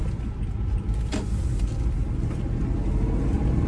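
Honda S660's mid-mounted turbocharged three-cylinder engine droning steadily behind the seats, heard from inside the cabin while driving, with road rumble underneath. Its pitch rises near the end as the car picks up speed.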